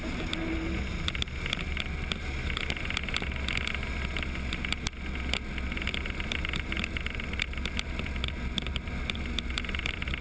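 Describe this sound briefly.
Steady wind rush and buffeting on the microphone of a camera mounted on a Honda Gold Wing GL1500 motorcycle at road speed, with engine and road noise underneath and frequent small crackles.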